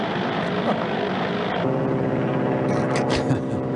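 Ercoupe light plane's propeller engine running. At first it is a rushing noise, then about halfway in it settles into a steady drone with a clear low pitch.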